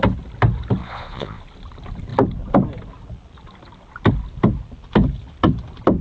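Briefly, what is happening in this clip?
Knocks and thumps on a small fishing boat, coming in irregular clusters of sharp strikes over a low steady background noise.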